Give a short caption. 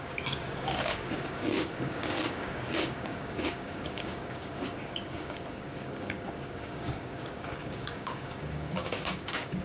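Crisp, oven-dried meringue crunching, a scatter of dry crackles in two bouts, like a brittle meringue being bitten and chewed.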